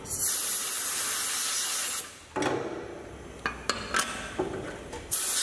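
Compressed-air blow gun blasting metal chips and coolant off a machined fixture: one hiss lasting about two seconds, then a few light metallic clinks, then a second short blast near the end.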